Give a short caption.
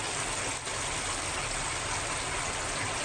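Tomato-onion masala frying in oil in a wok, a steady sizzle.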